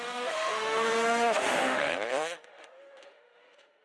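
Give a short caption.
Ford Fiesta RS WRC rally car's turbocharged 1.6-litre four-cylinder engine at high revs, approaching and passing on a snow-covered road.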